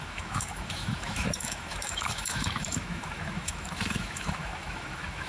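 A Groenendael and a golden retriever play-wrestling in snow: faint scuffling and crunching of snow under the dogs, in scattered short crackles. The sharpest crackle comes about two seconds in.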